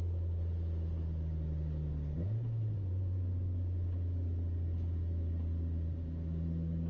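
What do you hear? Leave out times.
Honda Civic EK coupe driving at steady revs, a low engine and road drone.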